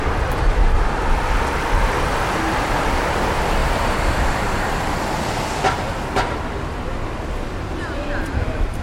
Soundscapes > Urban
LNDN SOUNDS 004
Some sounds from around a slightly busy London neighbourhood, recorded in 2024 with a Zoom H6
ambience, london, street, urban